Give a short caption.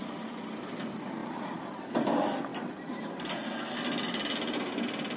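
Diesel engine of a DAF CF 6x4 tractor unit running steadily.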